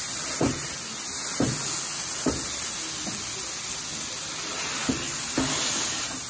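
Ground beef sizzling on a Blackstone 17-inch E-Series electric griddle, with a steady frying hiss. A wooden spoon knocks and scrapes on the griddle top about once a second as it breaks up the meat.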